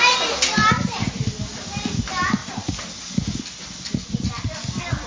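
Several young children chattering and calling out as they play, with repeated low thumps and knocks from about half a second in.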